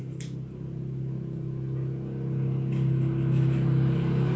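A steady low motor-vehicle engine hum that grows gradually louder, with a faint click about half a second in.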